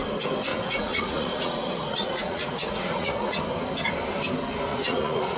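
Metal and wooden cooking utensils clicking and tapping while roomali roti is rolled out and turned on a hot pan: an irregular run of sharp clicks, about two or three a second, over steady background noise.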